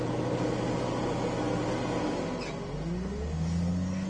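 Loader's diesel engine running steadily, then revving up about three seconds in and holding the higher pitch as the hydraulics work the load.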